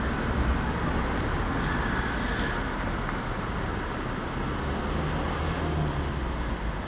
Osaka, near Tennōji Elementary School - basball practice
baseball practice game and harsh pulse of a five line street
近畿 (Kinki Region), 日本 (Japan), 31 March 2013, 10:53